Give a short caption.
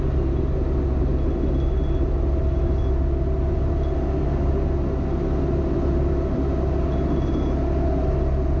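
Large farm tractor's diesel engine running steadily under load while pulling a grain cart, heard close up from the hood, a constant low drone with a steady hum over it.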